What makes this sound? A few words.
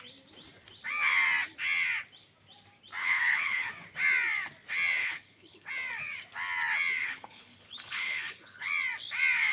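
crow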